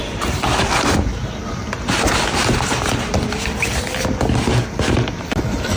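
Paper booklets, sheets and a paper bag being handled and shuffled: irregular rustles with soft taps and knocks.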